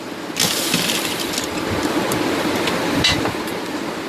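Two sharp metallic clicks, one about half a second in and a sharper one about three seconds in, as hands handle the sheet-metal back of an LED TV panel, over a steady background hum.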